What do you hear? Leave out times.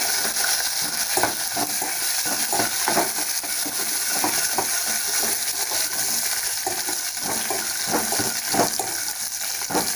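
Hot oil sizzling as a tempering of cumin, mustard seeds, urad dal, dried red chillies and crushed garlic fries in a stainless steel pot. A metal spatula scrapes and clinks against the pot as the tempering is stirred.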